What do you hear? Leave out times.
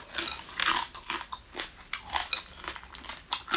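Close-up crunching and chewing as small whole crabs are bitten through, shell and all: a dense, uneven run of sharp cracks and crunches.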